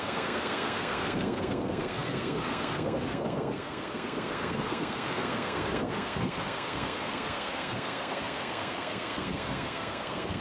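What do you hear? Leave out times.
Typhoon wind and heavy rain: a loud, steady rush of gusts buffeting the microphone over the downpour.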